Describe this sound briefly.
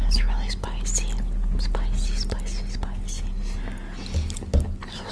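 Close-miked chewing and biting of crispy fried chicken by two people.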